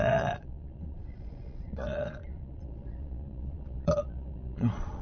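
A man burps loudly right at the start, followed about two seconds later by a softer vocal sound. A short sharp click comes a little after three and a half seconds in.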